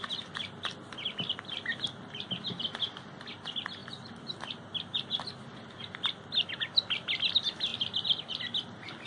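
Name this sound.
partridge chick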